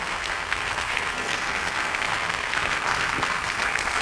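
Audience applauding: dense, steady clapping from a large crowd that keeps an even level throughout.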